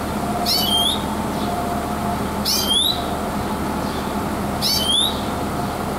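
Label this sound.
greenfinch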